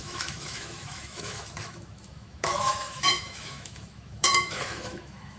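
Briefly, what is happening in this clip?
A metal spatula stirring curry in an aluminium pot, clanking sharply against the pot several times, over a steady low hiss.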